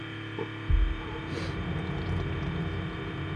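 Keurig single-serve coffee maker brewing a cup of hot water, with a steady electric hum. About half a second in, its pump starts and adds a low rumble.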